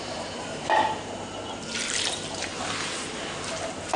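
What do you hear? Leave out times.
A hand rubbing and squeezing flour, oil and water into a crumbly dough in a large clay bowl.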